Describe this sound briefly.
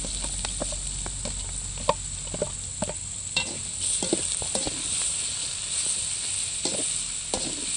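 Chopped onions sizzling in hot oil in a kadai, with short scrapes and clinks of a ladle as they are stirred.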